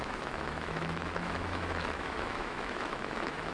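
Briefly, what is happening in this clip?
Steady rain falling: an even hiss with many separate drops ticking close by.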